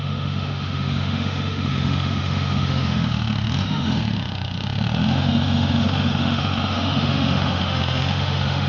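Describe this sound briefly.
Sonalika GardenTrac mini tractor's diesel engine running steadily as it pulls a puddling implement through wet rice-field mud, growing louder as it approaches.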